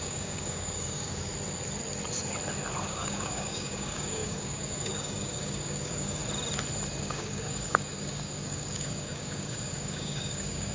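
Crickets and other insects calling with a steady high shrill over a low steady rumble, with a few faint short trills, and a single sharp tick about eight seconds in.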